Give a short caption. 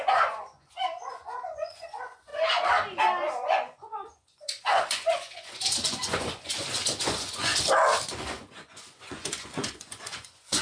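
A dog barking in short, irregular bursts.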